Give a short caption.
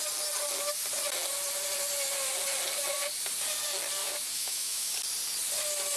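Angle grinder with a sanding disc running on a wooden board: a steady motor whine that wavers slightly, over the rushing hiss of the abrasive on the wood. The sound breaks off briefly a few times.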